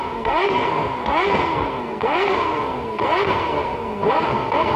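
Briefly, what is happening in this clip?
Suzuki GSX-F inline-four engine at a standstill, revved hard over and over with its headers glowing red-hot.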